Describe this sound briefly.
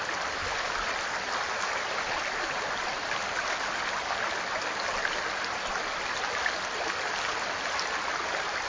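Shallow stream flowing over rocks, a steady rushing of water.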